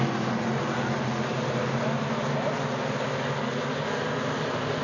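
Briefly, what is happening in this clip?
Hobby stock race cars' engines racing around a dirt oval: several engines blend into a steady din.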